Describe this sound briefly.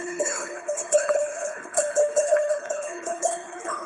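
Several cowbells on grazing cows clanking irregularly as the animals move. Bells of different pitches ring on and overlap.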